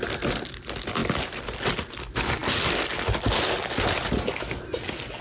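Thin clear plastic bag crinkling and rustling as a rolled canvas is pulled out of it and handled, with a louder spell of crackling a little before the middle.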